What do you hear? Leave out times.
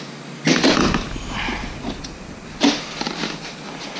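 A C7 Corvette seat being carried and manoeuvred through a car's door opening: scattered knocks, bumps and rustling.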